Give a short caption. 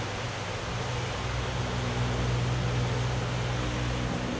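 Steady hiss and low hum of air conditioning and ventilation in a basement room.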